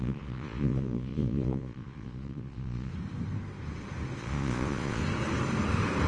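Boeing 737-700 Business Jet on final approach, its CFM56-7B turbofan engines running at approach power. The jet noise grows louder from about halfway through as the aircraft nears, and is loudest near the end.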